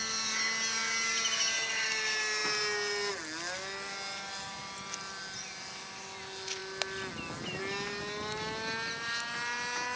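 Richmodel Spitfire 40 RC model plane's engine and propeller running steadily in flight overhead. Its pitch dips and climbs back a few times as the plane passes and turns.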